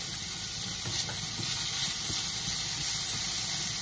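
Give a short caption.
Shredded cabbage sizzling in a frying pan, the hiss jumping up as the lid comes off, while a spatula stirs it. A few sharp knocks of utensils against the pan.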